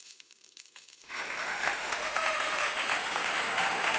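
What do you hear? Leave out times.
A crowd applauding.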